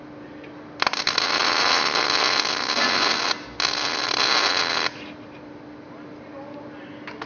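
MIG welder arc crackling on steel as two tack welds are laid on a patch plate: one burst of about two and a half seconds, a brief break, then a shorter one of about a second and a half. A steady low hum runs underneath.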